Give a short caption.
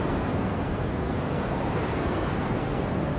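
Sea surf washing on the shore.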